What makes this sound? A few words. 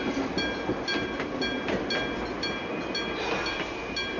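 crossing bell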